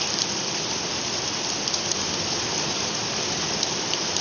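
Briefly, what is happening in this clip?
Heavy rain falling steadily, with scattered sharper ticks of drops landing close by; no thunder is heard.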